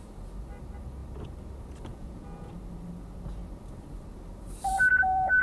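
Dispatch alert tones from a scanner radio: short beeps switching quickly between a low and a high pitch, starting about four and a half seconds in. Before them, only the low rumble of the car.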